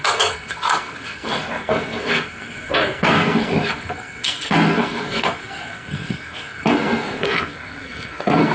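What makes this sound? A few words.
spoon in pot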